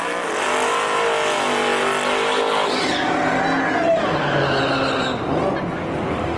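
Muscle cars doing burnouts at the drag strip start line, among them a Dodge Challenger SRT Demon with its supercharged V8. The engines rev hard and the pitch climbs and drops while the spinning rear tyres squeal.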